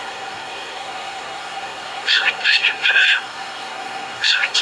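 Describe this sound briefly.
Cockatiel chattering in short whistled chirps.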